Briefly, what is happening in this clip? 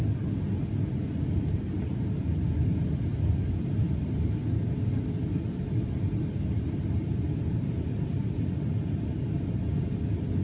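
Steady low rumble inside the cabin of a Boeing 737-800, the noise of its CFM56 engines and the aircraft in motion heard from a passenger seat.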